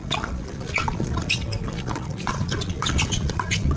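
Pickleball paddles striking a hard plastic ball in a rally: a string of sharp pops, one every half second to a second.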